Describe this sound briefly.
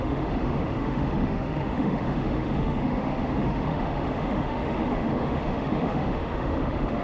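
Passenger train running at steady speed, heard from inside a carriage: a continuous rumble of wheels on rails.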